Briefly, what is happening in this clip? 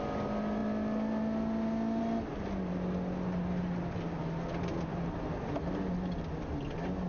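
Rally car's engine heard from inside the cockpit, driven hard at high revs with road noise underneath.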